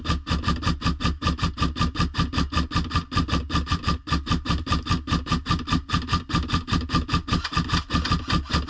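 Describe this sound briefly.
A motor running steadily.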